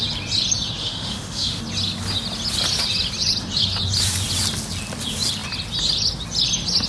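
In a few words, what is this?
bird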